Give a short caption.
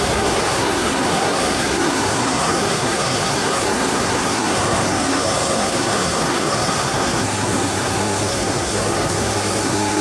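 Steady cabin drone of a C-130 Hercules's four turboprop engines and propellers heard inside the cockpit in flight: an even rushing noise over a constant low hum.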